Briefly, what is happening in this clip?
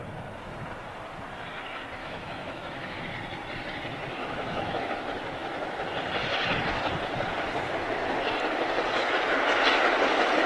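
LNER A4 Pacific three-cylinder steam locomotive 60019 Bittern hauling a train of coaches at speed, approaching and passing.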